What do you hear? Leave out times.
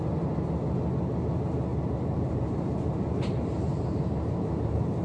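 Locomotive's diesel engine running in a steady drone, heard from inside the cab.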